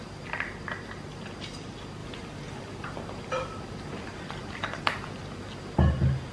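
Shetland sheepdog puppy eating from a ceramic bowl: scattered crunches and small clicks of food against the bowl, with one louder, deeper knock about five and a half seconds in.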